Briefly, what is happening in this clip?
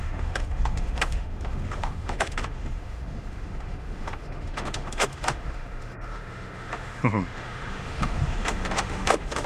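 A truck driving over a rough, rutted dirt road, heard from inside the cab: the engine runs under a steady low rumble, with many knocks and rattles as the truck bumps along.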